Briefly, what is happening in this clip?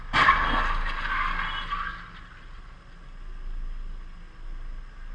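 Two cars colliding at an intersection.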